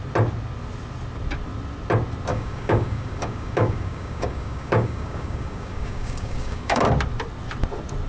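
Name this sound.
battery installation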